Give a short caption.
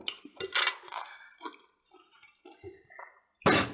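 A part-filled plastic bottle tossed in a bottle flip and knocking onto a table, with light clinks of plates and cutlery.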